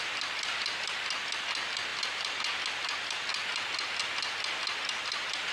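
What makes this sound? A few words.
kitchen timer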